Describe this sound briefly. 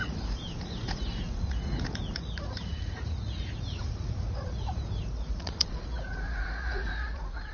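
Small brown fowl clucking and chirping.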